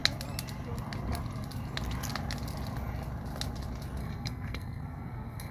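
Brush fire crackling: dry scrub and small trees burning, with irregular sharp pops, the loudest just after the start, over a steady low rumble.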